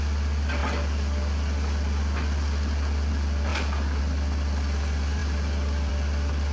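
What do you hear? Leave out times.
Kobelco SK75 mini excavator's diesel engine running steadily while it digs limestone, with a few sharp knocks of the bucket on rock.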